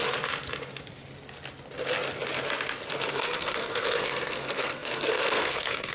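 Dried chickpeas rattling and clicking against each other and the glass baking dish as a hand spreads and levels them. The sound dips for about a second near the start, then runs on as a dense patter of small clicks, over a faint steady hum.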